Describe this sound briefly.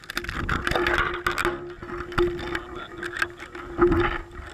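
Handling and bumping noise from a GoPro camera jolted about close to the ground.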